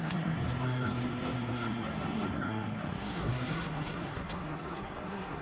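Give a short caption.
Diesel locomotive working as a train pulls away.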